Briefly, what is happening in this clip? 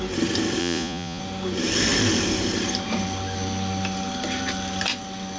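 Steady hum of a Juki industrial sewing machine's motor running between seams.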